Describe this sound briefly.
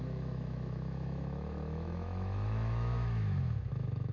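Enduro dirt bike engines revving in repeated rising and falling bursts, the throttle worked hard to drive up a steep, slippery mud-and-rock climb.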